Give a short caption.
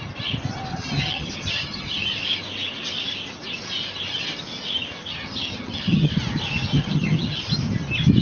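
A flock of small aviary parrots chirping and chattering continuously, a dense high twittering.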